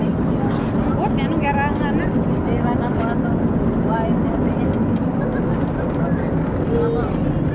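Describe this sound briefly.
Steady engine and road rumble heard from inside a moving vehicle, with wind rushing through the open window. Voices can be heard faintly over the noise.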